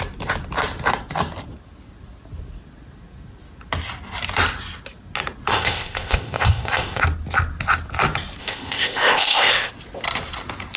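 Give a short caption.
Small, irregular clicks and taps of a precision screwdriver backing out the tiny screws that hold a Lenovo ThinkPad X13 Gen 2 motherboard in its case, mixed with light clatter as the board and parts are handled.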